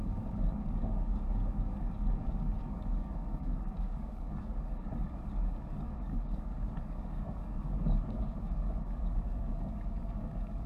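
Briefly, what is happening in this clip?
Car engine and road noise heard from inside the cabin as the car drives along, a steady low rumble with the engine note rising and falling gently.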